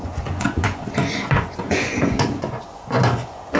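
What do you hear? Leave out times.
Plastic K'nex pieces clicking and knocking as a rod is pushed into a connector and handled on a wooden tabletop: a handful of separate small ticks spread out, with soft handling noise between them.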